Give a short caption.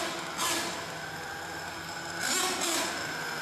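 Kyosho Inferno NEO ST nitro RC truggy's small glow-fuel engine revving up and down over and over as it is driven, its high-pitched note rising and falling.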